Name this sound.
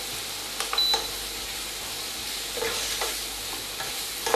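frying pan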